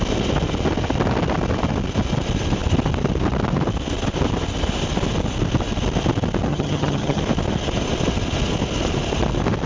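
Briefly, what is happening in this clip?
UH-60 Black Hawk helicopter in steady flight, heard from inside the cabin: a constant din of rotor and twin-turboshaft engine noise with several high, steady whining tones on top.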